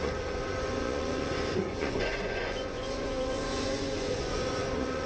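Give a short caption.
Cat 390F excavator's C18 diesel engine and hydraulic pumps working hard at a steady, unchanging pitch.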